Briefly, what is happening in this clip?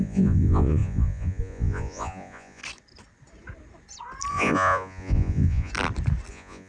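Bells on a herd of cattle clanking, mixed with animal sounds.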